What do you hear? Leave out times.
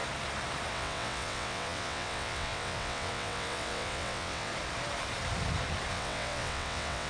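Steady outdoor rushing noise.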